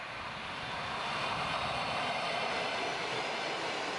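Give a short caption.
ET2M electric multiple unit approaching and passing close by.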